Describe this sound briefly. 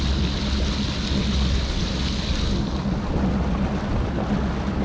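Bass boat's outboard motor running steadily at slow cruising speed, with water washing along the hull.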